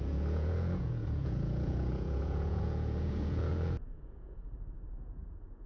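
Motorcycle engine running while riding, its pitch rising and falling with the throttle, over a haze of wind and road noise. About three and a half seconds in, the sound cuts abruptly to a quieter, muffled stretch.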